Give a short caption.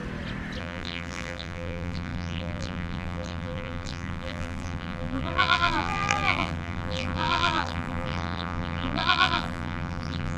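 Goats bleating.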